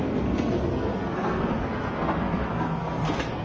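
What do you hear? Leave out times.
Two die-cast toy monster trucks rolling fast down a long orange plastic Hot Wheels track, a steady rumbling clatter of their wheels on the plastic with a couple of light ticks over the track joints.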